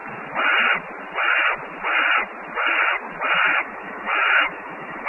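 Barn owl giving a steady run of short, harsh, rasping calls, about one every three-quarters of a second.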